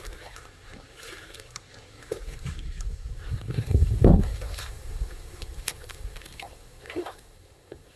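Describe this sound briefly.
Kayak paddling on calm water: the paddle blades dipping and dripping, with small splashes at irregular intervals.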